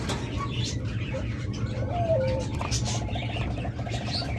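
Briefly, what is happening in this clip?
Caged ringneck doves stirred up by handling.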